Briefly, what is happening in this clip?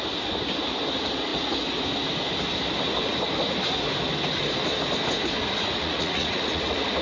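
Steady rumble and clickety-clack of a train running at speed, heard through an open coach window, with an E6 series Shinkansen running alongside on the next track.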